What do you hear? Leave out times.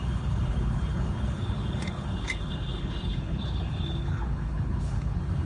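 Steady low rumble of motor vehicles, with a few light metallic clicks as the sensor is handled and fitted.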